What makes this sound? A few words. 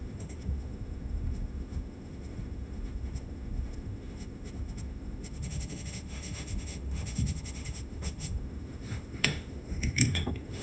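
pastel drawing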